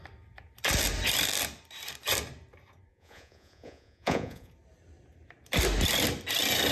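A power tool running in short bursts while loosening bolts in an engine bay. There is a burst of about a second, then two brief ones, one more a couple of seconds later, and a longer burst of over a second near the end.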